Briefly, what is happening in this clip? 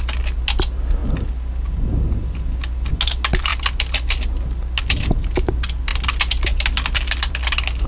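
Typing on a computer keyboard.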